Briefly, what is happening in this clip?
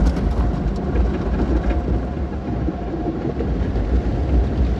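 Automatic car wash working over a car, heard from inside the cabin: a steady, loud low rumble with water and coloured foam spraying and spattering on the windshield.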